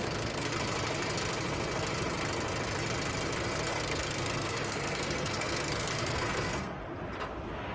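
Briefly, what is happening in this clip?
Coiled architectural wire mesh machine running, its motor-driven spindle winding wire into a spiral with a steady, dense clatter.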